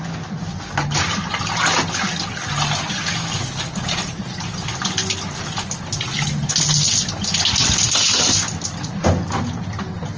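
Water splashing and sloshing in a plastic basin as wet laundry is handled by hand. The splashing comes in short bursts and is loudest about six and a half to eight and a half seconds in.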